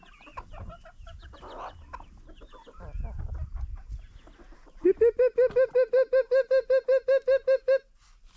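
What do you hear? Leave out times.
Farmyard chickens and roosters clucking.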